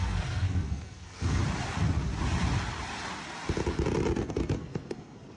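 Fireworks display going off in rapid succession: a dense run of booms and hissing bursts. About three and a half seconds in, a spell of sharp crackles, then the sound fades.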